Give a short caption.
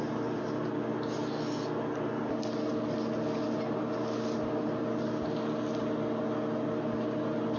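A steady hum of several held tones, with faint scraping and ticking from a whisk and spatula stirring thick chocolate batter in a stainless steel bowl.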